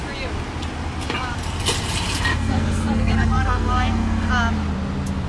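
A motor vehicle's engine passing on the street: a low drone that swells to its loudest about halfway through and fades near the end, under a woman talking.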